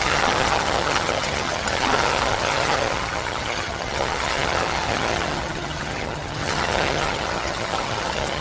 Wave and tidal, On the coast
Zoom H6 + Rode NT4